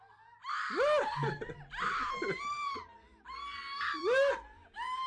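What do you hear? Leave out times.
A woman screaming.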